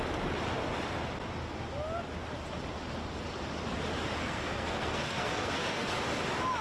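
Small waves breaking and washing up a sandy beach, a steady wash of surf that swells a little near the end.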